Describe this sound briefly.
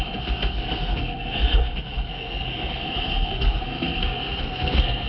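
Windsurf board planing fast over chop: wind buffeting the microphone and water rushing and slapping under the hull, with many small irregular knocks. A steady whistle runs through it.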